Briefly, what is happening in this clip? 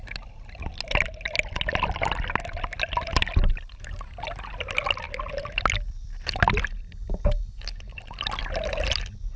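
Water gurgling and sloshing around a camera dipped just under the surface, in uneven bursts with splashy clicks and low rumbles as the camera breaks in and out of the water.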